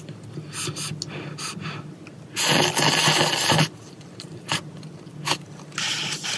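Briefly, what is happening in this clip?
Close-up eating of cup ramyeon.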